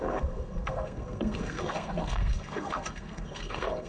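Paddle dipping and splashing in the water beside a small wooden boat, with scattered knocks against the hull. The sharpest knock comes about three seconds in.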